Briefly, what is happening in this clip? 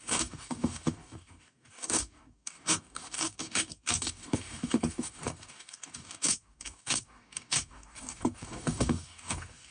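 Snap-off utility knife slicing and scraping through the fabric cover of a pocket Filofax, with the fabric ripping away from the foam padding beneath: irregular scratchy cuts and rasps in quick runs, broken by short pauses.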